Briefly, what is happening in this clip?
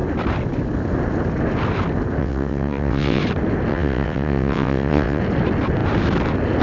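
Steady rumbling travel noise of a dog-drawn rig moving along a dirt trail, with wind buffeting the microphone and a few short, faint rattles.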